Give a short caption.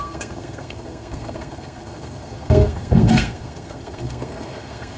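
Cooked black-eyed peas and their water poured into hot masala in a pan.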